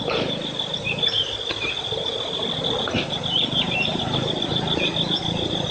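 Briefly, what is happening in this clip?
Insects trilling steadily at a high pitch, with a few faint short chirps and soft clicks over it.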